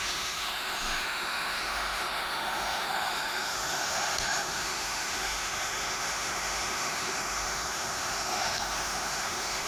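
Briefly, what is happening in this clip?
Small LEGO electric motor running steadily, whirring as it drives the plastic gears of a LEGO Technic gearbox.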